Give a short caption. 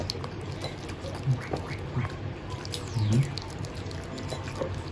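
A small dog licking and smacking its mouth close by while eating: scattered short wet clicks.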